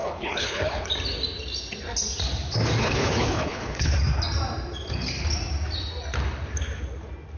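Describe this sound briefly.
Basketball game in a gym: a basketball bouncing on the wooden court, with players' voices calling out and echoing in the hall.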